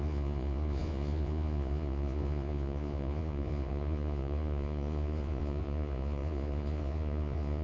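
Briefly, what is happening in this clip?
Scania N270UD double-decker bus's 9-litre five-cylinder diesel cruising at speed, heard inside the saloon: a steady low engine drone with a steady whine over road noise.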